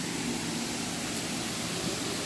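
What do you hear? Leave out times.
Steady outdoor rushing noise with a faint, low, steady hum under it.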